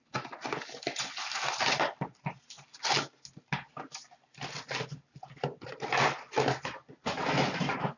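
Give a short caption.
Plastic shrink wrap crinkling and tearing as a box of hockey cards is unwrapped and its card packs handled: irregular bursts of rustling with sharp crackles.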